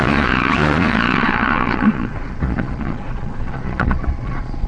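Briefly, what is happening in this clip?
Handling knocks.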